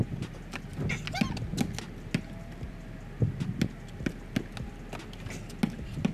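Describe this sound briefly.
Basketball bouncing on a paved driveway.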